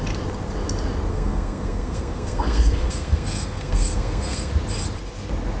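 Small craft-knife blade scratching into graphite-covered drawing paper. About one and a half seconds in come a run of about six short, quick scrapes, over a faint low rumble.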